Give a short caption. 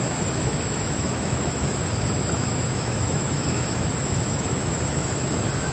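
Insects chirring steadily with a high, unbroken tone over an outdoor hiss and a low rumble.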